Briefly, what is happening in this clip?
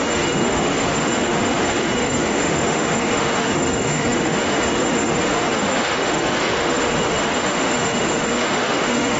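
Electric motor and pusher propeller of a Multiplex EasyStar RC plane in flight, heard from a camera in its belly under loud rushing wind noise on the microphone.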